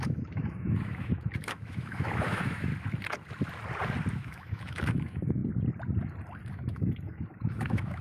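Wind buffeting the microphone over water washing and splashing against a small outrigger boat's hull, with a few short knocks.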